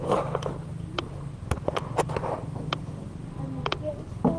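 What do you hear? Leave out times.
A crappie being netted and brought into a boat: scattered sharp clicks and knocks as the fish flaps in the landing net and the net and gear knock against the boat.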